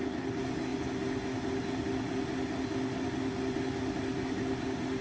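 Creality Ender 3 V3 KE 3D printer running: a steady whir of its fans with two low hum tones held throughout.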